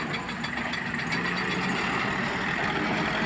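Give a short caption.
Case backhoe loader's diesel engine running steadily at working speed as the machine moves loose earth.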